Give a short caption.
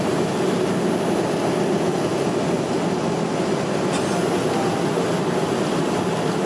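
Steady cabin noise inside a Boeing 787-10 airliner on approach: an even rush of airflow and engine noise heard at the window seat over the wing.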